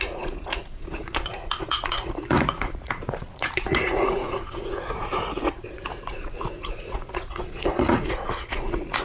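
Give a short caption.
Close-miked chewing and mouth sounds of a man eating, with light clicks of a wooden spoon and chopsticks against ceramic bowls.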